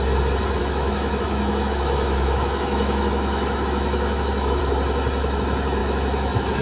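Steady diesel drone of a Kobelco hydraulic excavator working, digging and swinging, with the dump truck waiting to be loaded idling below it.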